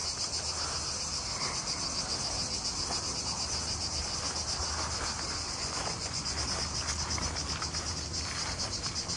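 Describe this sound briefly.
Cicadas singing in a continuous high, finely pulsing chorus.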